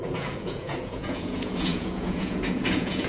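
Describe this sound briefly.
Passenger lift at a landing.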